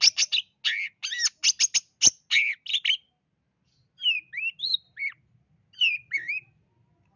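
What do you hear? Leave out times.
Long-tailed shrike (cendet) singing in full voice: runs of rapid, tightly packed chattering notes, broken in between by slower, separate whistled notes that slide up and down in pitch.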